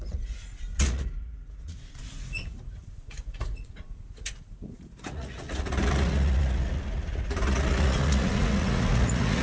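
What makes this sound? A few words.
tractor engine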